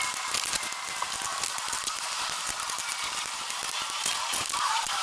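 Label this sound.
wooden blocks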